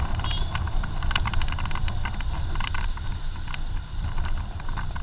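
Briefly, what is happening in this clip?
Motorcycle on the move, heard from its on-board camera: a steady low rumble of engine and wind on the microphone, with a thin steady high whine. Short knocks and rattles come through now and then.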